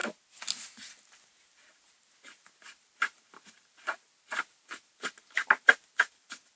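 Small precision screwdriver turning a screw in the metal top cover of a Pentax ME Super camera: faint, irregular clicks and short scrapes of the tip in the screw head, coming thicker and faster in a run of clicks about four and a half to five and a half seconds in.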